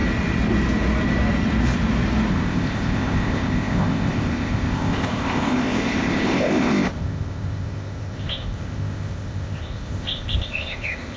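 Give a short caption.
Peak Tram funicular car running past close by: a steady low rumble with a faint steady whine.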